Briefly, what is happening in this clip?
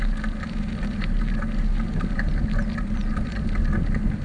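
Wind rumbling on the microphone of a camera on a moving bicycle, a steady low noise over the bicycle rolling on asphalt.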